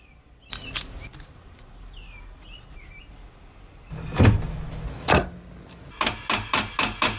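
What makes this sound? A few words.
axle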